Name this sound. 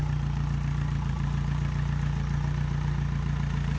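outboard motor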